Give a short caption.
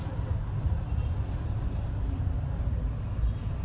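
Motor tricycle taxi in motion, heard from the passenger seat: a steady low engine and road rumble.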